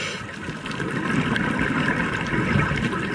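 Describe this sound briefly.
Underwater audio from a dive camera: a steady muffled rush of water.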